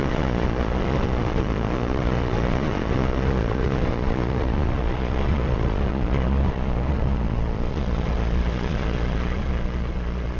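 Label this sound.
motorcycle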